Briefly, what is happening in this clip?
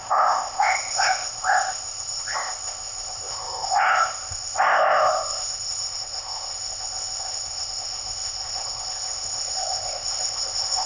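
Steady high drone of crickets and other insects.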